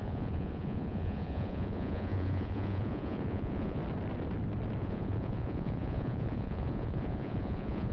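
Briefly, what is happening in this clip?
Yamaha Chappy 80cc two-stroke single-cylinder engine running steadily under way, its freshly rebored engine being test-ridden, with wind buffeting the microphone.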